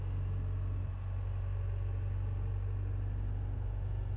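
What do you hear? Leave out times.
Diesel engine of an Ingersoll Rand Titan 3870 wheeled asphalt paver running steadily with a strong low hum as the paver drives slowly.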